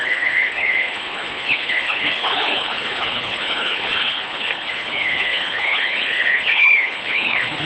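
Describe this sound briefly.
Garden birds singing: short warbling and chirping phrases one after another, over a steady background hiss.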